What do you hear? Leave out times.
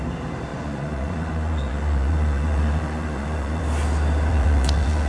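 Passenger train approaching head-on, a steady low rumble growing louder as it nears.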